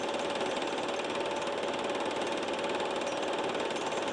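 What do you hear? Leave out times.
Film projector running.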